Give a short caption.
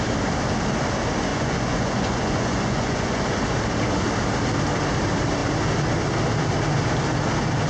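Steady rush of a mountain river running over rocks: the headwaters of the Mogami River flowing beside an open-air rock hot-spring bath.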